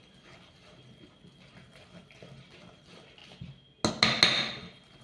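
Wire whisk stirring thick cake batter in a steel bowl: soft, faint strokes, then about four seconds in a sudden louder clatter of the whisk against the bowl with a few sharp clicks, dying away within about a second.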